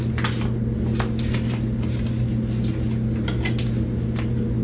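Plastic food packaging crinkling and crackling a few times in gloved hands, over a steady low hum.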